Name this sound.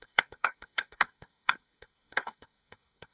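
stylus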